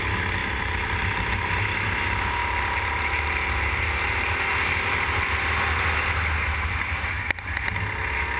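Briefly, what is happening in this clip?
Go-kart engine running hard, its pitch climbing several times as it pulls along the straights and dropping briefly where the driver lifts off for corners, with wind rumbling on the kart-mounted camera's microphone.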